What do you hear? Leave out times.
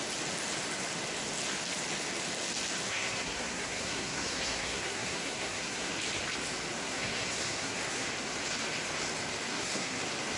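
Very heavy rain falling steadily on paving and walls, with the sharp taps of individual drops scattered through it.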